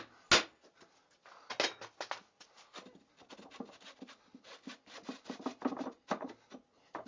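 Two sharp hammer blows on metal just after the start, then irregular scraping, rubbing and clunking as the drill press's head is twisted and worked up its round steel column.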